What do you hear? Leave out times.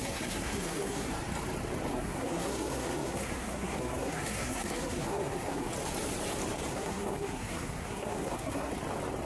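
Steady rush of wind and road noise from a moving motorcycle, with no distinct events.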